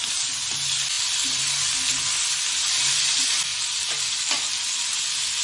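Chopped onion, capsicum, tomato and green chilli sizzling in hot oil in a metal kadai while being stirred with a metal spatula, a steady frying hiss with two sharp clicks of the spatula against the pan about four seconds in.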